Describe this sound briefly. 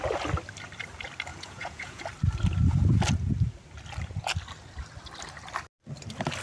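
Water splashing and dripping as a perforated plastic basket of gourami fry is worked in a tub of water, with many short splashes and drips.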